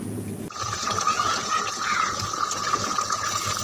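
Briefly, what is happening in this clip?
Water being poured into a pot of beef curry on the stove.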